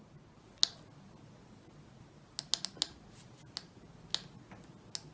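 Xiaomi M365 electric scooter's dashboard power button clicking as it is pressed by thumb: a single click, then a quick run of four about two and a half seconds in, then a few more spaced apart. The button is faulty and won't reliably turn the scooter on or off, a fault the owner puts down to slight water corrosion.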